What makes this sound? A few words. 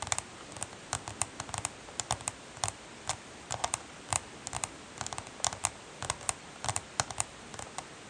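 nail tapping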